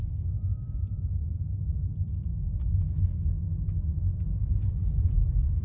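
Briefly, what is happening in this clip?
A car driving, heard from inside the cabin: a steady low rumble of tyres and engine with a few light clicks and rattles.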